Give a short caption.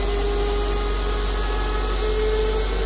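CNC metal lathe spindle spinning up and turning an aluminium part in its chuck: a machine whine that climbs slowly in pitch throughout.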